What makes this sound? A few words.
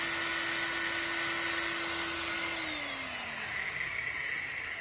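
power tool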